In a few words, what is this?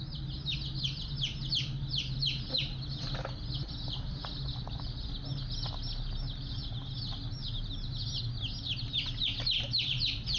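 chirping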